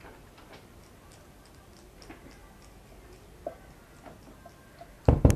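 A silicone spatula scraping thick pastry cream out of a saucepan into a glass bowl, with faint scrapes and light taps, then a quick run of several loud knocks of the utensils against the bowl about five seconds in.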